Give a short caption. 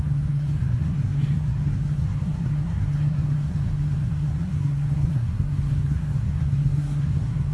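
Jeep engine running steadily at low idle: a low, even hum that holds the same pitch throughout, with no revving.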